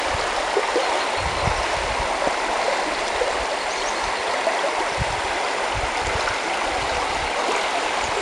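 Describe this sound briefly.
Small river flowing, a steady rush and gurgle of water running over its shallow stony bed.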